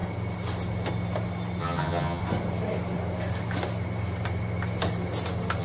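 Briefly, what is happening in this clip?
Busy street food stall ambience: a steady low hum under scattered clinks and knocks of steel ladles against serving pots.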